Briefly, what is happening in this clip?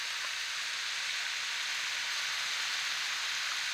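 Whole mullet frying in hot oil.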